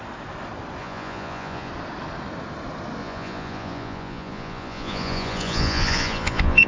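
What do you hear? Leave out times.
Wind buffeting the microphone over moving sea water.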